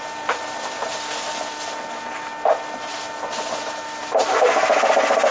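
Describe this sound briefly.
Dry hand sanding of a primed car door with a hard sanding block and 320-grit abrasive.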